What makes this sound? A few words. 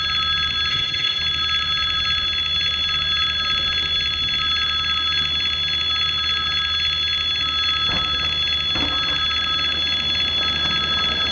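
crossing bell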